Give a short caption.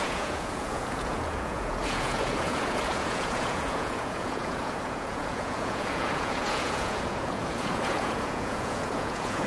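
Ocean surf.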